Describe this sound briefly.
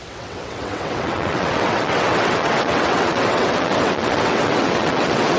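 Ocean surf.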